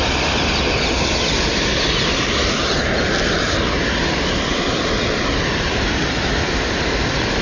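Steady distant engine drone, with a faint tone that slowly shifts in pitch about one to four seconds in.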